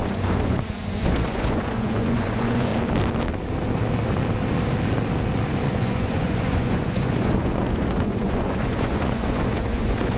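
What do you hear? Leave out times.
3DR Solo quadcopter's motors and propellers humming steadily, picked up by the camera on the drone, with wind buffeting the microphone.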